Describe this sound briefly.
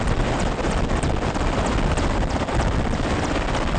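Mil Mi-17 helicopter running on the ground with its main rotor turning: the loud, steady noise of its twin turboshaft engines and rotor, with a thin, steady high whine over it.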